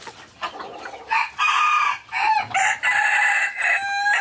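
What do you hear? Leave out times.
Two young roosters crowing again and again, their calls sometimes overlapping, with clucking between crows.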